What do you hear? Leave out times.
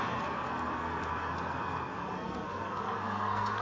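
A car engine running.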